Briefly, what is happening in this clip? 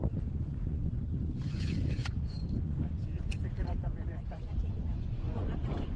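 Wind buffeting an action camera's microphone on open water.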